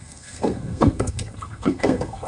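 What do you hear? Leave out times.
Two knives chopping small fish into bait on wooden cutting boards: a run of irregular knocks as the blades cut through onto the boards.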